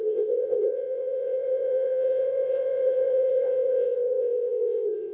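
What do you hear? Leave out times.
Puter pelung ringneck dove giving four long drawn-out coos in a row. Each coo opens with a few short notes.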